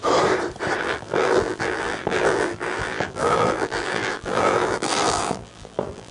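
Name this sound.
breathing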